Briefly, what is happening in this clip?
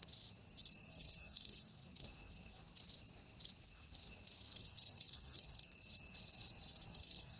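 Crickets chirping.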